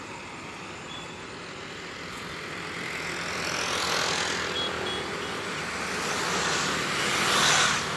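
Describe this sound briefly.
Road traffic passing.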